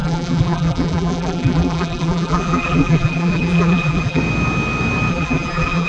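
A steady low hum with a faint, high, steady whine over it.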